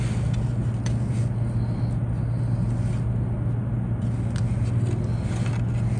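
Plastic model-kit wing parts on their sprue being handled and turned over: light rubbing with scattered small clicks of the polystyrene parts, over a steady low hum.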